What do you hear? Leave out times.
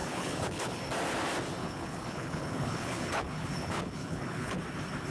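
Jet car's turbine engine running while the car stands still.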